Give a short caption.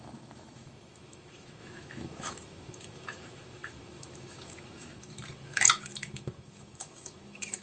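A kitchen knife cuts raw pumpkin, a series of uneven chopping strokes.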